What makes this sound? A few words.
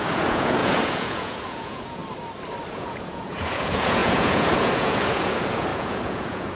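ocean waves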